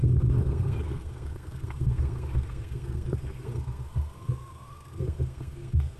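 A kayak being paddled, heard through a camera mounted on its deck: uneven low knocking and rumbling of water against the hull, with sharp splashes and clicks from the paddle strokes.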